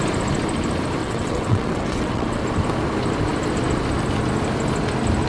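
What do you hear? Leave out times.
Renault Clio learner car's engine running at low revs as the car creeps through a cone course.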